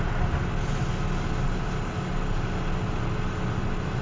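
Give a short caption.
Excavator's diesel engine running steadily, with a deep drone and a constant higher hum, heard from inside the operator's cab. A few faint clicks come through now and then.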